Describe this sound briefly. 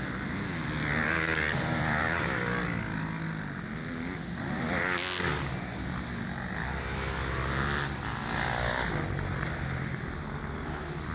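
Motocross dirt bikes' engines revving and passing one after another around the track, the pitch rising and falling with each throttle change. Several bikes go by loudly close up.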